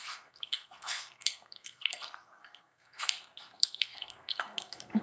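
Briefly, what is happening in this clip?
Kittens eating wet cat food: a quick, irregular patter of small wet chewing and smacking clicks.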